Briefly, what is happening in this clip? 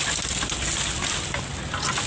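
Dry grass, twigs and brushwood rustling and crackling in irregular bursts as they are pulled up by hand and trampled under rubber boots.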